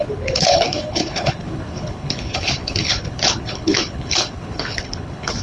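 Plastic spray bottle being handled as its spray top and dip tube are fitted: a series of irregular sharp clicks and taps of plastic on plastic.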